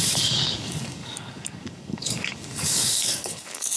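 Dry cut hay rustling and crunching, with light plastic handling clicks from a hay-packed sampler tube, in two soft patches about two seconds apart.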